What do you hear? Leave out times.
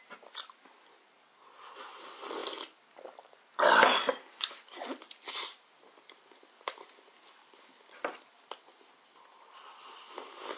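A person eating close to the microphone, chewing and biting chicken and peeled boiled egg: a steady run of short mouth clicks and smacks.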